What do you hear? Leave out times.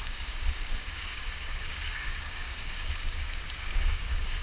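Wind buffeting the microphone of a mountain bike's handlebar camera while riding a dirt trail: a gusty low rumble over the steady rolling noise of the tyres on dirt.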